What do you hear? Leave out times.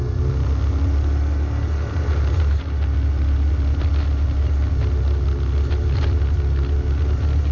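An off-road vehicle's engine running steadily as it climbs a rough dirt trail, with a heavy low rumble and scattered knocks from the bumps.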